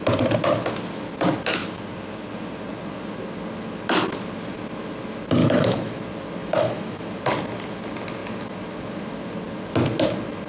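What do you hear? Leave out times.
Computer keyboard typing in short bursts of keystrokes with pauses between, as shell commands are typed into a terminal.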